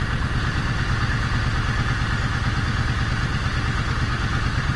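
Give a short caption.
Cruiser motorcycle engine idling, heard faintly as a steady low rumble with a fine regular pulse.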